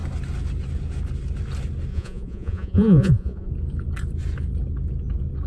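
A person chewing a mouthful of sandwich with small wet mouth clicks, over a steady low hum. About halfway through comes a short hummed "mmm" whose pitch rises then falls.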